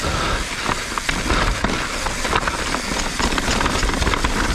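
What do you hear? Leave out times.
Mountain bike ridden on a dirt trail, heard from an action camera on the rider: tyre noise over dirt and rock, the bike rattling, and wind on the microphone.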